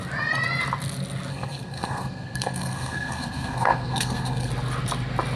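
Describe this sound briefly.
A metal spoon knocking against a ceramic bowl while minced meat is mixed.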